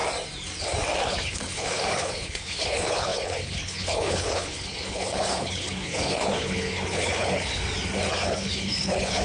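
A cow being milked by hand: short squirts of first-day milk (colostrum) hitting a container in a steady rhythm, about one every two-thirds of a second. A steady low hum runs underneath.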